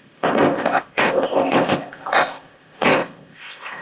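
Metal drum brake tools clinking and knocking against a hard plastic carrying case as they are handled and pulled from their slots: a run of short clatters, the sharpest knock about three seconds in.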